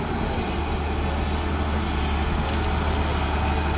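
Diesel engine of a Hyundai 210 crawler excavator running with a steady low drone as the machine swings around from the tipper truck toward the dirt pile.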